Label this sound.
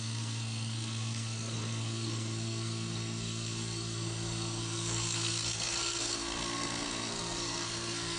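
milling machine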